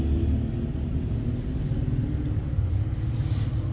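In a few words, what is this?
vehicle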